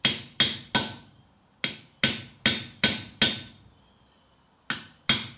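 Hammer blows on a hand punch driving a hole through the flattened corner of a forged steel dinner bell, held over the anvil's round hole. Three runs of sharp strikes, about three a second, each blow ringing briefly.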